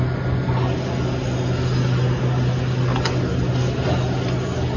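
Steady low mechanical hum, with a faint click about three seconds in.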